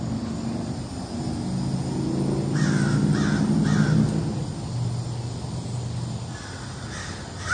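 Crows cawing in short harsh calls: three in quick succession about two and a half seconds in, and more near the end, scolding over a low rumble that swells and fades in the middle. A sharp click just at the start.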